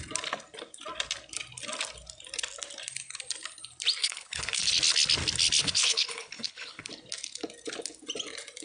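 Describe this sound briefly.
Small birds feeding at a seed feeder: irregular pecking and tapping clicks.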